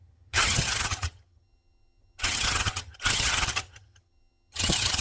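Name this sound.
power tool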